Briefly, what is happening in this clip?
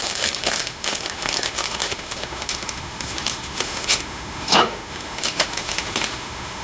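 Crinkling plastic packets, a biscuit wrapper among them, with clicks and light knocks on a tiled counter.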